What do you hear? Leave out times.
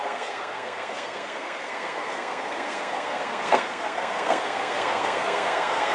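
JR Kyushu A-Train, a KiHa 185-series diesel railcar, pulling in along the platform and drawing up alongside.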